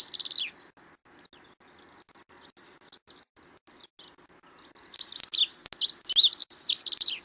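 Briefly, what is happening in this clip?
A songbird singing, recorded birdsong.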